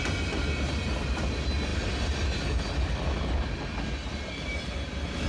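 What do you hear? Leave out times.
Freight train of open-top hopper cars rolling past close by: a steady heavy rumble with wheels clicking over the rail joints, and thin high squealing tones from the wheels above it.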